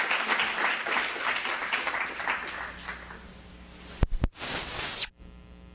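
Audience applauding, dying away over about three seconds. About three and a half seconds in come two sharp knocks and a brief burst of noise that cuts off abruptly, leaving a faint steady hum.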